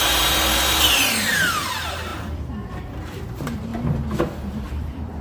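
Circular saw started with a short pull of the trigger: the motor spins up at once, runs steady for about a second, then winds down with a falling whine once the trigger is released. A single knock follows a couple of seconds later.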